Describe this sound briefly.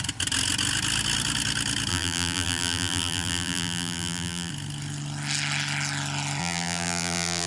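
Small propeller plane's piston engine running loud and steady.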